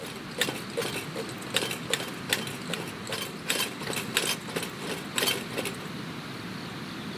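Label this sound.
camp gear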